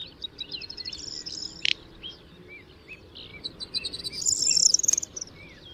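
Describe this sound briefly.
Several birds singing and calling together, a dense run of short chirps and warbling phrases.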